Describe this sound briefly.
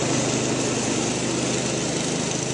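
John Deere 112 lawn tractor's Kohler single-cylinder engine running steadily while mowing.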